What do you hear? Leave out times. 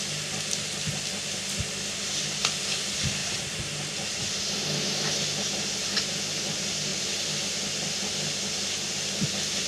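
Earbuds' cardboard retail box being handled and slid open: a few soft clicks and scrapes.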